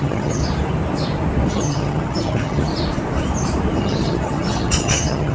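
Metal spoon stirring flour-and-water paste in a small glass bowl: a quick run of short, high scrapes against the glass, a few per second, with two sharper clinks near the end.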